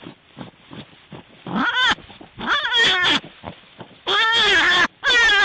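A series of loud animal calls, about five short pitched cries that each arch up and fall in pitch, starting about one and a half seconds in. Before them come faint clicks and rustling.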